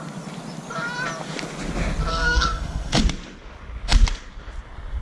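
Flying geese honking in three short bouts of calls, then two shots about a second apart from a Browning A5 12-gauge semi-automatic shotgun. The shots are the loudest sounds.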